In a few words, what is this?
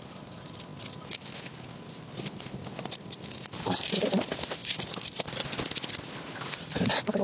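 plastic bag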